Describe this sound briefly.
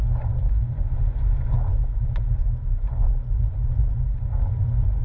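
Porsche 997's flat-six engine running at low revs, heard inside the cabin as a steady low rumble. Scattered crackles and clicks from the tyres rolling over wet gravel and fallen leaves run over it.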